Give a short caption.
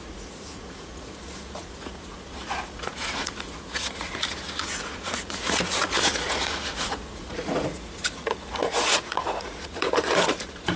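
Packaging of a miniature airliner model being unwrapped.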